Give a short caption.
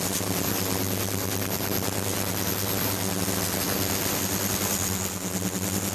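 Ultrasonic cleaning tank running, with the sound of cavitation in the water: a steady buzzing hum, a hiss over it, and a thin high whine.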